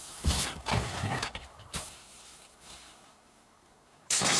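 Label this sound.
snow sled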